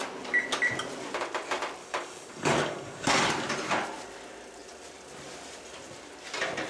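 Oven control panel beeping a few short times as the timer is set, then cookware clattering and a knock, about two and a half to three and a half seconds in.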